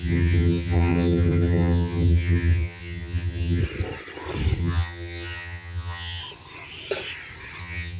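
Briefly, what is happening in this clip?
Birds calling and chirping over an outdoor village soundscape.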